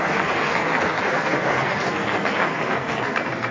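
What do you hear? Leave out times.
A large hall of delegates applauding at length.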